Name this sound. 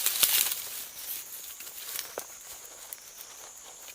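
leaf litter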